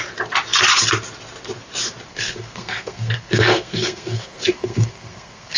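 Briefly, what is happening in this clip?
A paperback book's pages being pushed down flat one at a time, alternating from front and back, while the book stands on its spine. This breaks in the spine so it will not crack. The result is a string of irregular paper rustles and brushing of hands over the pages, some with a soft bump against the desk.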